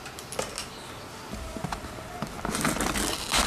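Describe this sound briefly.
Cardboard shipping box being opened by hand: packing tape torn off and flaps pulled open, in a string of scrapes, rustles and rips.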